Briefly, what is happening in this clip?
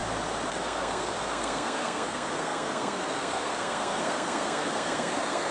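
Rushing water of river rapids and a waterfall: a steady, unbroken rush of white water.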